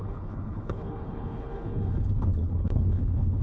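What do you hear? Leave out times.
Road and engine noise of a car driving on a highway, heard from inside the cabin through a dashcam.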